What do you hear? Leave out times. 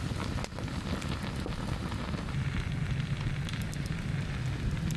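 Wood campfire crackling, with scattered sharp pops over a steady hiss, while shellfish grill on a wire grate over the flames.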